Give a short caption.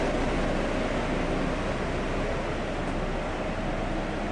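Steady road and engine rumble of a Marcopolo Paradiso 1800 DD G8 double-decker coach on a Volvo B450R chassis, on the move.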